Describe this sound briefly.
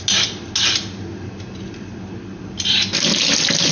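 Hands squeezing and tossing bean sprouts in a glass bowl, a scattered run of soft strokes.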